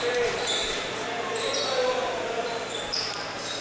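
Basketball gym background: faint voices echoing in a large hall, with a couple of soft thumps about half a second and two seconds in.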